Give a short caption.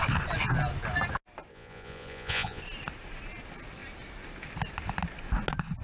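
Water slapping along a boat's hull, wind, and indistinct voices.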